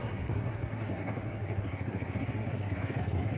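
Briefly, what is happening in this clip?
Motorcycle engine running steadily at low speed, a low hum, with a few light clicks and rattles.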